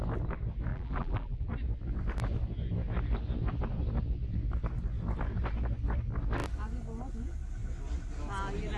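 Open safari jeep driving on a dirt forest track: a steady low rumble of engine and tyres, with wind on the microphone, under people talking. Two sharp clicks, about two and six seconds in.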